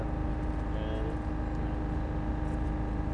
Berlin: Vermessungspunkt Friedelstraße / Maybachufer - Klangvermessung Kreuzkölln ::: 27.11.2013 ::: 13:35
27 November, ~14:00